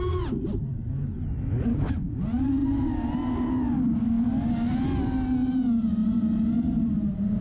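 Brushless motors and 5-inch propellers of a racing quadcopter (Racerstar BR2205 2300kv motors on a 4S battery) whining, heard from the onboard camera. The pitch climbs, drops sharply about half a second in as the throttle is cut, dips once more, comes back up about two and a half seconds in and then holds with small rises and falls.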